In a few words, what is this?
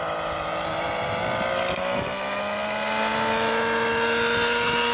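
RC helicopter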